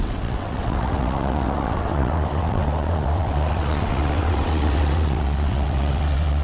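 Road traffic noise: a motor vehicle's engine running close by, a low steady hum that grows stronger about two seconds in and holds, over a rushing haze of road and wind noise.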